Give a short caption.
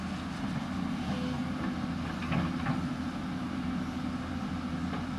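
Hyundai 220 crawler excavator's diesel engine running steadily under working load while the bucket digs into the hillside.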